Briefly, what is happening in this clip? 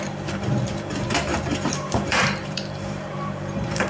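A utensil tapping and clicking against the metal baking tray while a baked pizza is cut into portions: a few sharp knocks spread out.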